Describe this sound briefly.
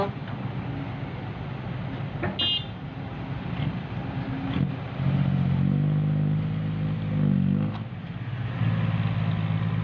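Diesel engines of a Kobelco SK200 hydraulic excavator and a loaded dump truck running steadily while soil is loaded.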